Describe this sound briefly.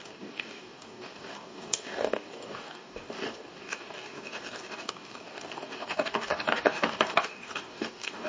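Close-miked gum chewing, with wet smacks and clicks coming in quick runs, mixed with fingernails and a fine-tooth lice comb scratching through a mannequin's hair and scalp.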